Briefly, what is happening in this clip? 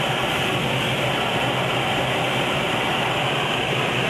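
Steady rushing of wind over a camera carried aboard a radio-controlled model airplane in flight, an even noise with no clear pitch.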